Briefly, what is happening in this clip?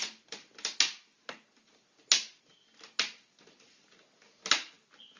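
Plastic snap clips of a Toshiba Satellite C55-A5311 laptop's case clicking into place as the parts are pressed back together: about nine sharp clicks at irregular intervals.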